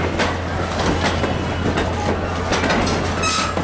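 Wooden passenger coaches rolling past close by, their steel wheels clicking and clattering irregularly over the rail joints under a steady rumble.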